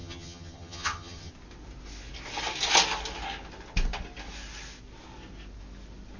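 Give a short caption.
Handling noise of a steel computer case: small clicks and cable rustling, a scraping shuffle as the case is turned over.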